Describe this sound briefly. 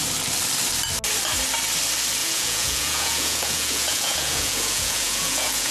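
Chicken pieces sizzling as they are stir-fried in a hot wok with chilies and ginger: a steady hiss of frying, with a metal spatula scraping and clicking against the wok again and again.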